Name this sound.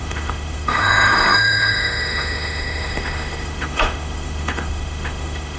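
telephone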